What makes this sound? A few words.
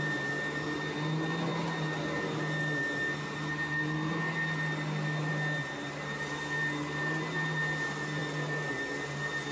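vacuum cleaner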